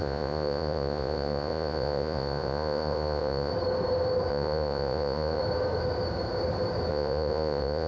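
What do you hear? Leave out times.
BART train running at speed, heard from inside the passenger car: a steady rumble of running noise with a constant high-pitched whine over it.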